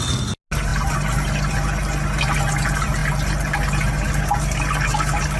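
Water running steadily from a faucet, pouring over a wet kitten's head in a sink. It starts about half a second in, after a brief break.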